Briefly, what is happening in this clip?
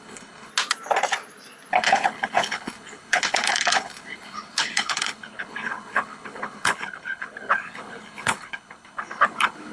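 Scattered plastic clicks, taps and short scrapes from handling an opened old PC speaker's plastic case, circuit board and wiring.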